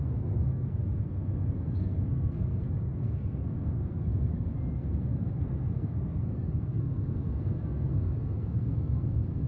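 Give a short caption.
Steady low rumble of tyre and wind noise inside a car travelling along a highway.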